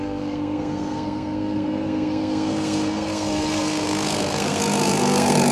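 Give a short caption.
Model aircraft engine of a large radio-controlled Topflite F4U Corsair running steadily in flight.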